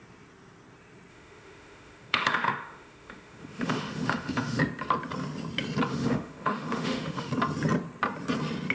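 A ball lands with a sharp clack about two seconds in, then rolls back and forth down a plastic Trix Track switchback ramp: a continuous rolling rattle with frequent clicks as it hits the turns.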